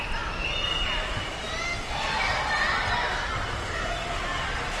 Brillschoul, Rue Zénon Bernard, Esch-sur-Alzette, Luxemburg - schoolyard ambience
Schoolyard of Brillschoul, break, early afternoon
(Sony PCM D50, Primo EM272)